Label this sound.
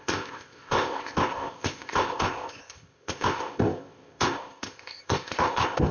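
gunshot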